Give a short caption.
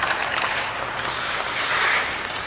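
Ice hockey skate blades scraping and carving on the ice in repeated swelling hisses, with sharp clicks of a stick on pucks.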